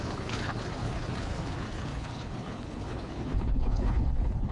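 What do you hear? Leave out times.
First-generation Toyota Tundra pickup carrying a slide-in camper pulling away, its engine and tyres fading as it goes.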